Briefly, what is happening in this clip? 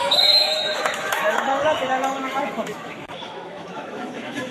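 Volleyball being played in an echoing gymnasium.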